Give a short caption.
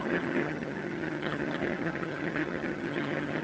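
Citroën C2 VTS rally car's 1.6-litre four-cylinder petrol engine running hard, heard from inside the stripped cabin. Tyre and gravel noise from the loose road surface runs under it, with many short rattles and hits.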